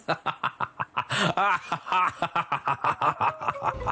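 A person laughing hard in a fast run of short bursts, several a second, which stops near the end and gives way to a low steady hum.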